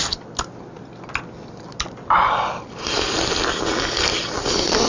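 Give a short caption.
Eating raw swimming crab: scattered sharp crunches and cracks of the shell being bitten, with longer wet sucking stretches as the raw meat is drawn out.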